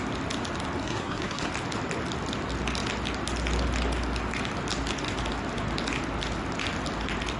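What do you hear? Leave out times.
Steady rain falling, a continuous hiss with many individual drops ticking sharply on a surface.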